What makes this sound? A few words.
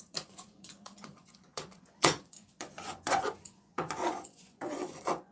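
spatula stirring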